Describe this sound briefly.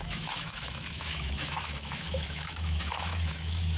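Wet gritty sand-and-gravel clumps being crumbled and squeezed by hand in a basin of water: sloshing, splashing and trickling, with many small crackles of grit.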